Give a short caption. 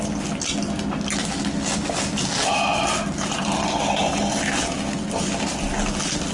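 Close-miked biting and chewing of deep-fried, crispy crumb-coated twisted-dough hot dogs (mot-nani kkwabaegi hot dogs), with the crust crackling in scattered sharp clicks.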